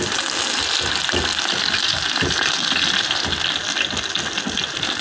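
Masala-coated fish steaks shallow-frying in a little oil on a flat iron tawa: a steady sizzle with small crackling spatters. It cuts off suddenly about five seconds in.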